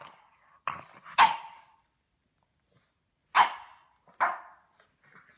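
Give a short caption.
Bulldog barking.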